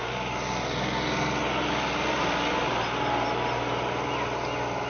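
New Holland 5620 tractor's diesel engine running steadily under load, pulling a disc harrow through wet soil in second gear.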